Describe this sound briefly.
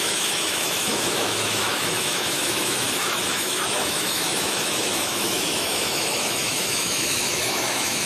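Pressure washer lance blasting a high-pressure water jet against a semi-trailer's tarpaulin curtain side: a steady, loud hiss of spray.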